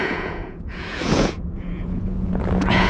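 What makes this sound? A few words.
breathing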